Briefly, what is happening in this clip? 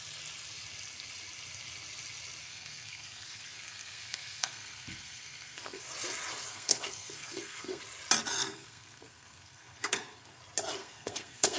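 Sliced onion and chillies sizzling steadily in hot oil in a wok.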